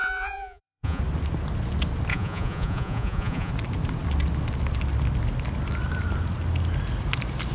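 A short cat meow sounds over the logo about a second long. Then two cats eat tuna close to the microphone: many small wet clicks of chewing and licking over a steady low rumble.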